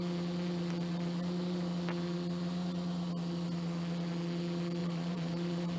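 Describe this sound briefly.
F450 quadcopter's brushless motors and propellers humming steadily while it hovers in loiter mode. The pitch holds nearly constant.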